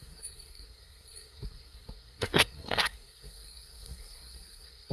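Footsteps on a dirt path strewn with dry leaves, a few soft steps and then a cluster of louder crunching steps about halfway through, over a steady high-pitched insect drone.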